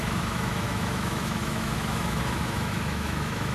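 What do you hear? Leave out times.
Engine-driven portable rice thresher running steadily while rice stalks are fed into its drum.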